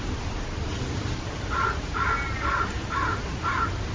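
A crow cawing five times in quick succession, about two caws a second, starting a little before halfway through.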